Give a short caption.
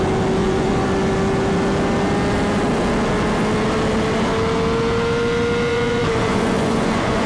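Straight-piped BMW S1000RR inline-four running at high highway speed under heavy wind noise.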